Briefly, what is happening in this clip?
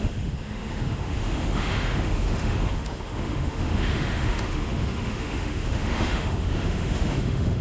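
Wind rushing over the microphone of a mountain biker's camera on a fast trail descent, with tyres rolling over dirt and scattered knocks and rattles from the bike.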